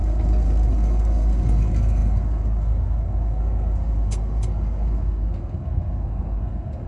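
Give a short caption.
Semi-truck engine and tyre noise droning steadily, heard from inside the cab while cruising.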